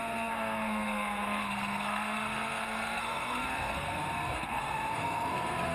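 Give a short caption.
Sport motorcycle engine at high revs, heard from the rider's seat. Its pitch repeatedly climbs and drops as the bike accelerates and slows through corners.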